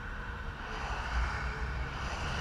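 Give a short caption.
Vehicles passing on the highway.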